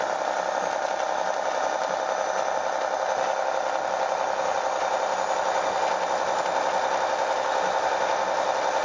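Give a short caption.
The inline-six Detroit Diesel Series 60 engine of an MCI D4500 coach running steadily, heard from inside the bus.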